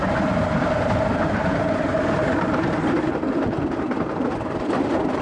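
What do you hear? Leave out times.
Miniature steam locomotive and its train running, heard from on board, with wheels clicking over the rail joints and the engine working steadily.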